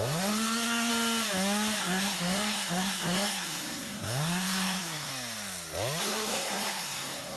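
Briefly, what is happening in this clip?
Two-stroke chainsaw cutting through branches and brush, revved again and again to a high steady whine and let fall back toward idle between cuts, with bursts of quick throttle blips.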